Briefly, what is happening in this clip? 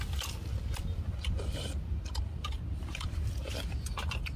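Two people eating roasted duck by hand: chewing, lip smacks and meat being torn from the bone, heard as many small irregular clicks. A steady low rumble runs underneath.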